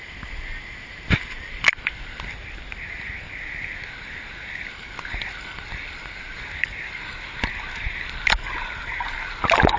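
Muffled river water rushing steadily, heard by a GoPro held underwater in its waterproof housing, with a few sharp knocks and a burst of louder knocks and splashing near the end.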